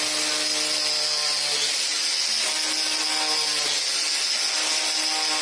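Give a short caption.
Angle grinder fitted with a drill chuck adapter, running at high speed and drilling holes into plywood, with a steady high motor whine.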